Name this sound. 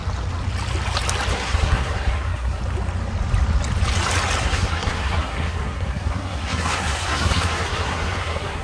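sea waves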